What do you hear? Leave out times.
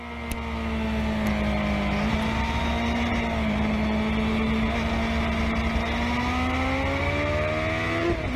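Sport motorcycle engine and exhaust at race pace, the pitch climbing and dropping sharply at each upshift.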